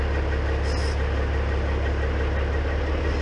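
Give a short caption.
2006 Peterbilt 379's diesel engine idling steadily.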